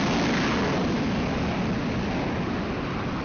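Twin jet engines of an F/A-18 Super Hornet at full power just after a carrier catapult launch: a loud roar that fades steadily as the jet climbs away, its high hiss dying off first.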